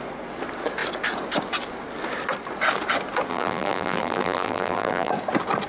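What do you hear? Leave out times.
A knife blade run around the inside edges of a baking tray of baked macaroni to loosen it from the sides, scraping and clicking irregularly against the tray.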